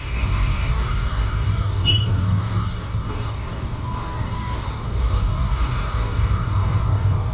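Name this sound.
elevator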